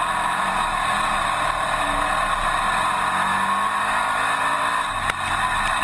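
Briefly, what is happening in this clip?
Winged dirt-track modified race car engine at racing speed, heard from inside the cockpit with a loud, steady roar of wind and engine over the microphone. The engine note rises and falls again and again as the car goes around the track.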